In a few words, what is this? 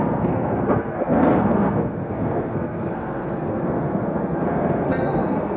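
e-scooter ride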